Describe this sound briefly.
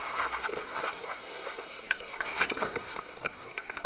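Whitewater of a river rapid rushing around a raft, broken by many irregular sharp splashes.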